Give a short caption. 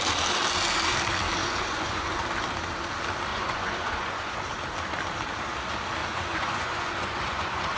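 OO gauge model Class 56 locomotive running past with a train of coal hopper wagons: electric motor hum and wheels running on the track.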